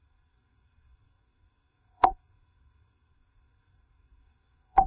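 Two identical short clicks, one about two seconds in and one near the end, repeating at an even interval of under three seconds.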